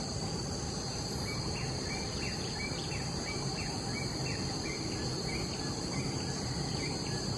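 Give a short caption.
Steady high-pitched drone of insects.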